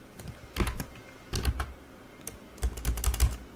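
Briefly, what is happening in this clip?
Typing on a computer keyboard: quiet keystrokes in a few short bursts with pauses between.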